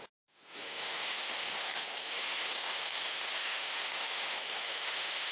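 Steady, dense high-pitched hiss of outdoor ambience with faint scattered crackles, setting in after a brief dropout at the very start.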